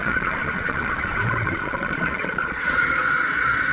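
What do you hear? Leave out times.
Scuba diver breathing through a regulator underwater.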